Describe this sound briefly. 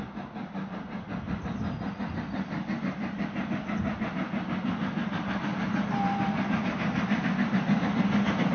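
Two double-heading 2-6-0 mogul steam locomotives, ex-GWR 5322 and ex-SR 31806.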